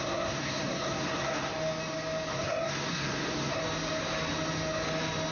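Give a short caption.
Milling machine cutting metal with a 12 mm four-flute Protostar Flash end mill at high feed: a steady spindle and cutting noise with a few faint held tones.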